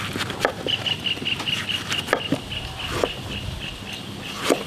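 Three sharp knocks about two seconds apart, with a bird's run of high, evenly spaced chirps, about five a second, between them.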